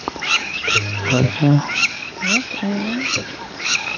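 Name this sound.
lapwing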